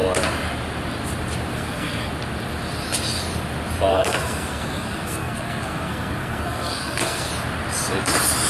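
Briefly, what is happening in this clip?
Burpees on a concrete floor.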